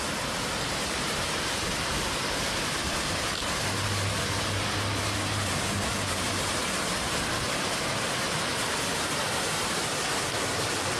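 Waterfall rushing steadily over rock ledges, the falls running low at a gentle flow. The sound cuts off suddenly near the end.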